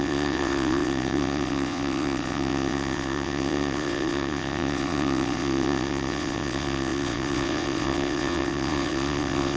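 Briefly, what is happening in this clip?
Circular saw running under load as it cuts through a post, its motor note steady with slight dips in pitch.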